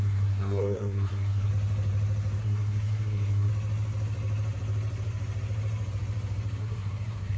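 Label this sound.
motorcycle engine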